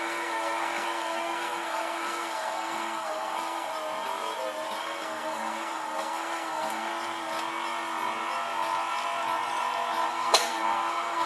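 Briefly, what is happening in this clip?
Electric lift motor of a home-built mechanized storage bed running steadily with a hum and whine.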